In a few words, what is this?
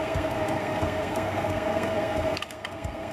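spoon and bowl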